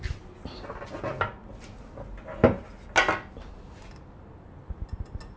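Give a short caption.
A spoon scraping and knocking against a wire-mesh sieve and the rim of the bowl beneath it as pan juices are pressed through. There are several sharp clinks.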